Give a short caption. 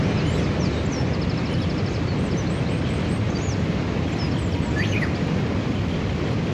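Waterfall and river rapids rushing steadily.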